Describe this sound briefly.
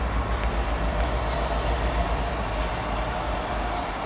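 A train running through the station.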